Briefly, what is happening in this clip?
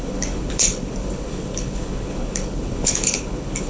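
Butterfly knife (balisong, a Glidr Sahara clone) being flipped: scattered clicks as the handles knock together and swing on their pivots.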